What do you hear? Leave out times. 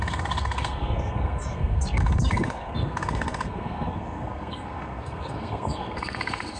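Downy woodpecker drumming on a tree trunk.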